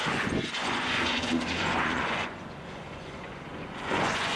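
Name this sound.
machinery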